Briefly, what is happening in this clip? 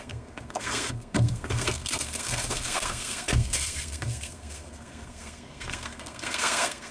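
Foil trading-card pack wrappers crinkling and tearing, with cards being handled and tapped against each other, in irregular sharp crackles and rustles.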